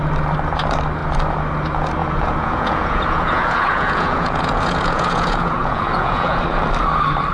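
Car engine and tyre road noise heard through a dashcam inside a moving car, a steady hum. About four seconds in there is a brief swell of tyre noise, like a skid.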